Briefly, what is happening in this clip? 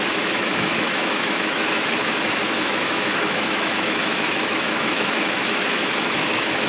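John Deere farm tractor engine idling steadily, an even low running note under a constant hiss.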